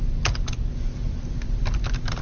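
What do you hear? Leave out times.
Computer keyboard being typed on.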